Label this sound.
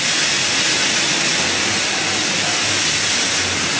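barn ambience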